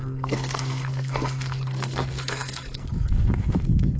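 Water splashing and sloshing as a hooked largemouth bass thrashes at the surface while being landed by hand, with short clicks over a steady low hum. A run of heavy low thumps and rumbles starts about three seconds in.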